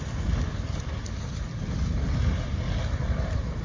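Wind buffeting the microphone in a steady, gusty low rumble.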